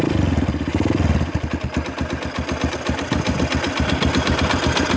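Honda XR200's air-cooled single-cylinder four-stroke engine running, blipped louder twice near the start and then settling to a steady idle.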